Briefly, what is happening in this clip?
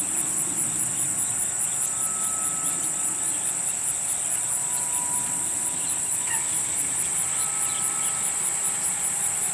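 Steady high-pitched insect chorus, a fast, even pulsing that does not let up, with occasional short faint whistles.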